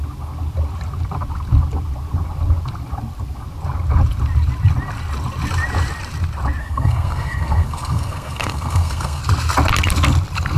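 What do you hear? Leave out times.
Wind on the microphone and water moving against a fishing kayak.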